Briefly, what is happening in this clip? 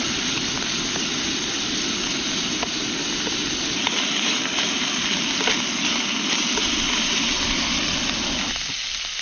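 Food sizzling steadily in a frying pan, with a few light clicks.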